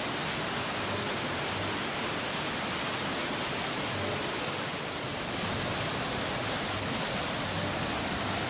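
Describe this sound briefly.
Rushing white water of a stream cascading over rocks down a steep slope, a steady dense rush.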